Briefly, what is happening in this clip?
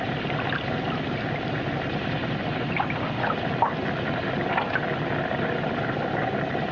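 Car engine running steadily, with scattered clicks and knocks.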